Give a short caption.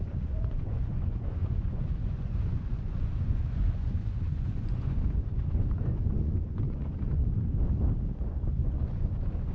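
Wind buffeting a GoPro MAX camera's microphone as a mountain bike descends at speed, a steady loud rumble mixed with tyre noise over grass and snow.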